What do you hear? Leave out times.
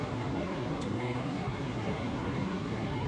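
Steady rushing noise inside an airliner cabin.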